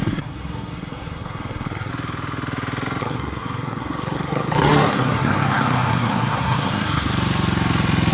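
Dual-sport motorcycle engine running and getting louder as the bike rides in, with a sudden louder burst about halfway through. The exhaust note is one that nothing else sounds like.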